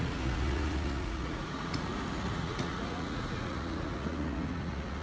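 Concrete pump truck's engine running steadily as a low rumble that eases a little about one and a half seconds in, with a few light knocks.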